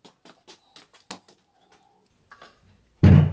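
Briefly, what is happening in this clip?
Small metal parts and tools clinking and tapping on a workbench.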